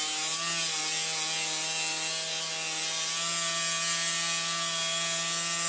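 Rotary tool mounted in a wooden jig, its small drum running under load against a 4 mm wooden dowel being pulled through to cut a flat along it: a steady motor whine with a rasping hiss of wood being abraded.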